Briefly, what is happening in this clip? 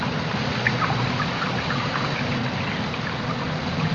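Creek water trickling and gurgling, heard through an underwater camera.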